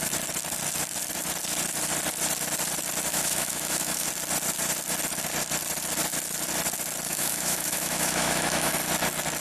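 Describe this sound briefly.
Arc welding on structural steel.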